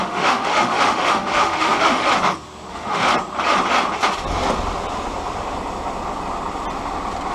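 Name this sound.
car engine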